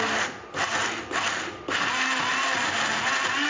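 Small personal cup blender with a glass jar chopping food: four short pulses of the motor, then a continuous run of about two seconds with its pitch wavering as the contents shift.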